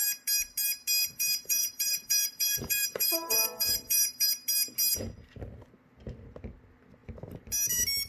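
A racing quadcopter beeping fast and evenly, about three high beeps a second, until the beeping cuts off suddenly about four and a half seconds in, as the flight controller reboots. A short run of falling tones comes partway through and a short run of rising tones near the end, with handling knocks in the second half.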